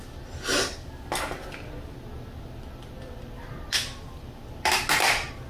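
A few light clicks and rustles of makeup products and tools being handled: a short rustle about a second in, a sharp click about four seconds in, and a quick cluster of clicks near the end.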